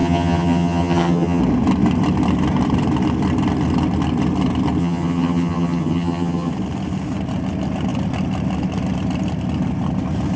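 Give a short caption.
Drag race car engines running at a steady idle.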